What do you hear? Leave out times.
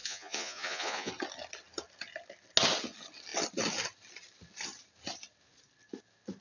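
Clear plastic wrapping crinkling and rustling with irregular sharp crackles and clacks as a new basketball and its plastic hand pump are handled.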